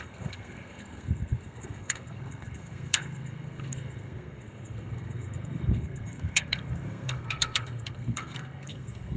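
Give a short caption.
Light metallic clinks and taps of hand tools and parts being handled during excavator injector work, scattered irregularly.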